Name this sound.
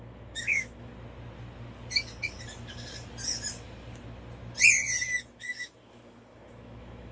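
cat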